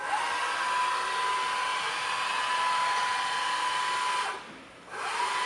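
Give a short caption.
Bridgeport V2XT CNC milling machine spindle motor started up, running at a steady high whine, stopped and winding down.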